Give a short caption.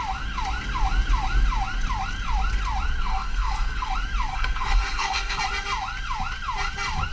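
Emergency vehicle siren sounding continuously in a fast yelp, its pitch sweeping up and down over and over.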